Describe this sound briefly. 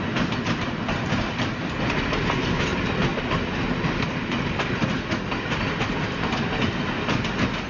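A train running along the track: a steady running noise from wheels on rail, with many small clicks throughout.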